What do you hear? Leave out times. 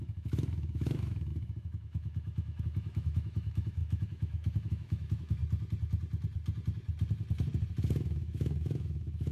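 Neptune 125 motorcycle running through an Akrapovic slip-on muffler, idling with a fast, even exhaust beat.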